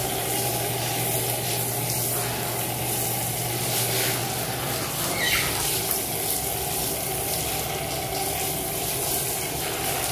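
Handheld shower spraying water onto a person's back and body: a steady hiss of running water and spatter. It is the rinse after the body scrub, before soaping, and it stops right at the end.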